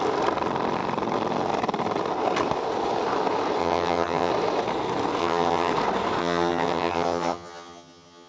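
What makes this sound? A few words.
skateboard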